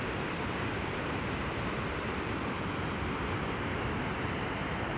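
Water pouring steadily over the stepped concrete weirs of a dam spillway: an even, unbroken rush of falling water.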